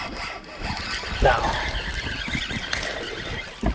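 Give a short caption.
Spinning reel cranked as a small sunfish is reeled in.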